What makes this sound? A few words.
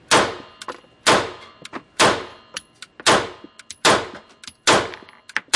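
pistol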